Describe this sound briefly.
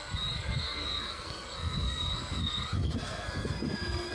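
Hitec Week-Ender 300S radio-controlled aerobatic model plane's motor and propeller whining, wavering up and down in pitch as the throttle works to hold it in a low nose-up hover.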